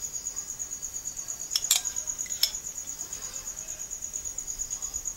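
Steady high-pitched trilling of a cricket, with two light clicks of a spoon against the pot about two seconds in.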